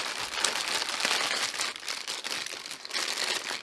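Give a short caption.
Packaging crinkling and rustling continuously as hands open a remote and accessory pack.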